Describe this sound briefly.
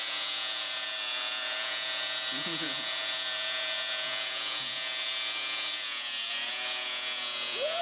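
Electric grinder with a cutoff wheel cutting through a motorcycle drive chain.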